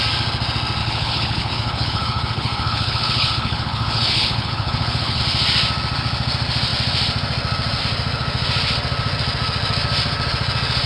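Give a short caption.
A small gas engine runs steadily under a constant whine, while water from a hose wand hisses onto the sanded paver patio.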